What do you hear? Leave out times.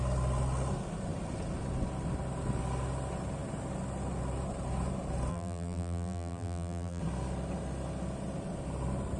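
Diesel engines of a Mahindra 475 DI tractor and a JCB 3DX backhoe loader running side by side as the tractor works to pull its fully loaded trolley out of loose sand.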